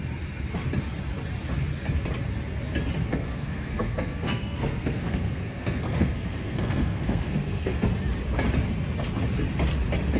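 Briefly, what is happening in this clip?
Train of wooden passenger coaches and a steam locomotive rolling slowly past on the rails, wheels clicking over the rail joints over a steady rumble.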